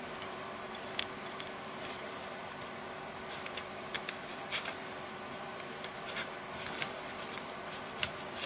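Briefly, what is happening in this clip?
Scattered small clicks, taps and light scrapes of hands handling an Asus Nexus 7 tablet's display panel and ribbon cables.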